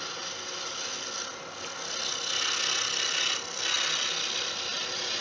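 A turning gouge scraping a spinning deer-antler pen blank on a Laguna 1836 wood lathe, halfway between a scrape and a bevel cut, taking small bites that come off as dust-like chips rather than shavings. It makes a steady rasping hiss that swells louder about two seconds in, with the lathe's motor hum underneath.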